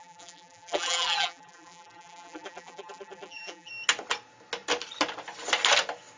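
Tennis racket stringing on a stringing machine: a rasping zip of string being drawn through the frame about a second in and again near the end, with scattered metal clicks of the clamps. About three and a half seconds in, two short high beeps sound.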